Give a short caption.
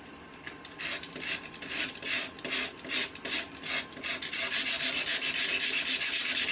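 Razor blade scraping paint off the edge of a painted wooden frame in quick repeated strokes, distressing the finish to show aged wood.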